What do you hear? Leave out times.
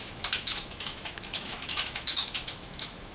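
Typing on a computer keyboard: a few scattered key presses.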